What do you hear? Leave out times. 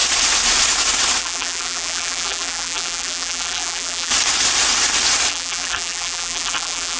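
Steady rain falling.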